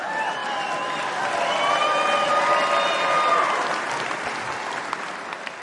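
Live audience applauding after a punchline, with a few cheers riding over the clapping; it swells in the middle and then dies down.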